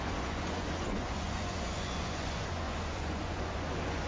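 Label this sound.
vehicle engine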